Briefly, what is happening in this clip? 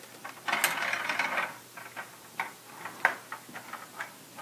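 Ball inside a Perplexus Epic maze sphere rolling and clicking along the plastic track as the sphere is tilted, in scattered ticks.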